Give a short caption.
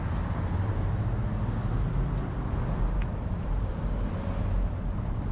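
City road traffic at a busy intersection: a steady rumble of car engines.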